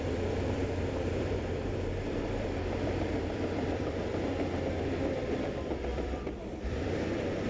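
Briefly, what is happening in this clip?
Heavy earthmoving machinery running continuously under load: a steady deep engine drone with a tone that repeatedly rises and falls, and a thin high whine on top.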